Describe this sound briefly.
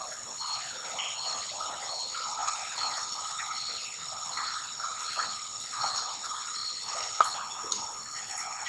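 Stream-side ambience.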